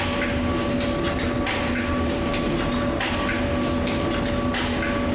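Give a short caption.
Automated stator-assembly machinery running on an electric-motor production line.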